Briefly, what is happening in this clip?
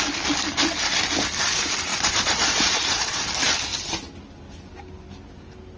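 Thin clear plastic packaging bag crinkling and crackling as hands handle it and tear it open.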